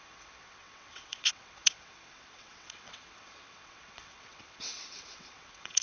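Kittens' claws and paws scratching and snagging on couch fabric during play-fighting: two sharp clicks about a second in, a brief rustle, then two more quick clicks near the end.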